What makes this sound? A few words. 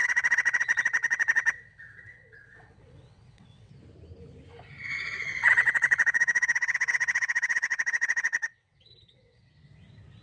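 laughingthrush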